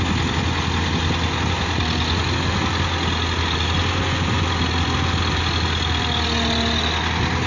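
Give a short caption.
Tracked hydraulic excavator's diesel engine running steadily while the machine digs wet clay.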